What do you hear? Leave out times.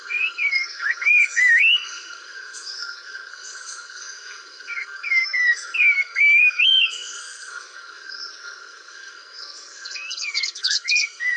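Birds chirping.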